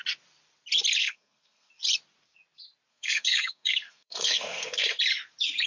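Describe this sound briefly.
A flock of budgerigars chattering.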